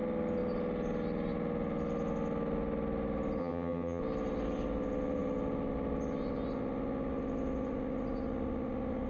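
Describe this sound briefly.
Federal Signal SD-10 electromechanical outdoor warning siren sounding for a tornado drill test. Its tone falls slowly as it winds down.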